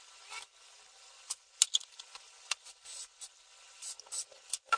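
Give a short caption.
Scattered light clicks and scrapes of small parts handled on a table: brushless motors being set onto a carbon-fibre quadcopter frame.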